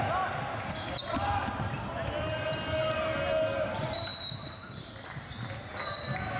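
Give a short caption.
Live sound of a basketball game in a gym: a basketball bouncing on the hardwood court under indistinct players' and spectators' voices echoing in the hall. A few short high-pitched squeaks come through at times.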